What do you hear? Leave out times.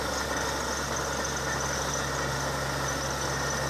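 Borewell drilling rig running steadily, with compressed air blowing water and rock slurry out of the bore around the drill pipe as a constant hiss over the machinery.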